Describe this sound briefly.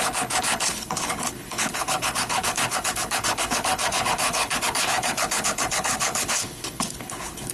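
Fast, even back-and-forth strokes of a small hand abrasive tool against a hollow 14kt gold bangle, smoothing the repaired area.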